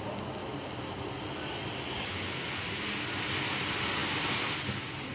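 Steel pan of milk tea hissing on a gas burner as it heats toward the boil; the hiss swells about two seconds in and eases off near the end.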